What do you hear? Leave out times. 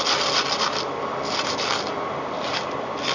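A garlic clove grated on a flat stainless steel grater: a fast run of rasping scrapes.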